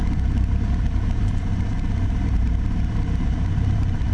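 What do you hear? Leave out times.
Piper Warrior III's four-cylinder Lycoming piston engine and propeller droning steadily, with no change in pitch or level.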